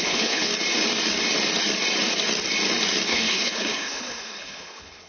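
Electric hand mixer running, its twin beaters whirring through creamed ghee and icing sugar in a glass bowl as the mixture is beaten light and fluffy. The sound holds steady, then fades away over the last two seconds.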